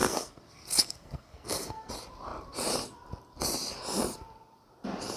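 Rice noodles being slurped up in a run of short airy sucks, one about every half second, then a longer slurp starting near the end.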